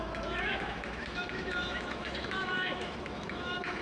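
Players shouting and calling to each other across an outdoor football pitch, with scattered knocks of footsteps or the ball and one sharp knock near the end.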